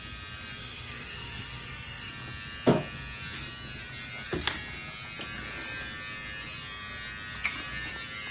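A steady, high-pitched electrical buzz, with a few short knocks, the loudest about three seconds in.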